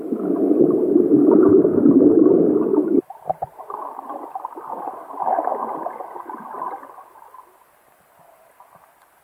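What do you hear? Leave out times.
Muffled, uneven sloshing and gurgling of water around a submerged camera, dull with no high end.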